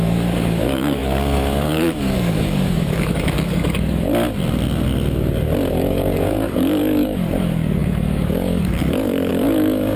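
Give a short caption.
A Honda 250cc motocross bike's engine, heard from the rider's helmet camera while riding the track, its revs climbing and dropping over and over as the rider accelerates, shifts and rolls off.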